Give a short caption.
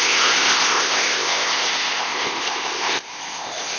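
Electric R/C racing trucks with 17.5-turn brushless motors running laps on a concrete oval: a steady, hissing mix of motor whine and tyre noise.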